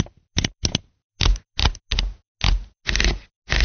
Dials on a Sony A7III.